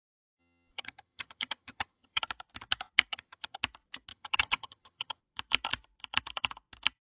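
Typing on a computer keyboard: a quick, irregular run of key clicks that starts about half a second in and stops shortly before the end.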